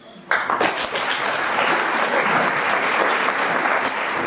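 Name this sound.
audience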